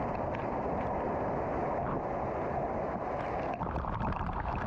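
Waterfall pouring into a pool right beside the camera: a steady rush of falling water, with sharper splashing of droplets from about four seconds in.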